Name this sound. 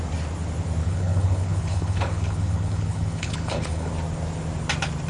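engine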